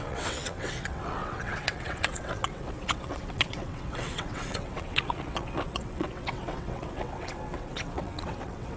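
A person chewing a mouthful of seafood salad close to the microphone: a scatter of sharp mouth clicks and smacks, irregular and a few each second, over a steady low background noise.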